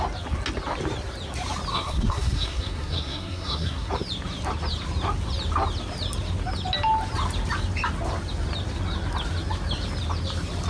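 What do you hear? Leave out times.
Free-ranging chickens clucking, with many short high chirps running throughout. A few sharp single clinks stand out.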